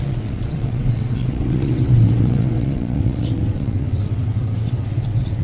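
Low rumble of a running vehicle engine, swelling about one and a half seconds in, with small birds chirping lightly over it.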